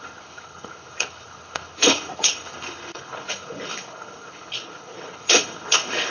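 Snap-on click-type torque wrench clicking as differential ring gear bolts reach the set 90 ft-lb: two sharp clicks a few seconds apart, with fainter metallic ticks between.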